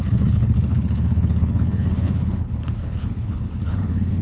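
Honda Africa Twin's 1100 cc parallel-twin engine running as the bike rides off, a steady low drone that dips briefly a little past halfway and then picks up again.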